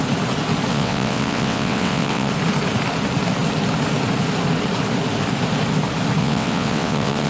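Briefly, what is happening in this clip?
Model railway freight wagons rolling past on the track, a steady rushing noise of wheels on rail with no break.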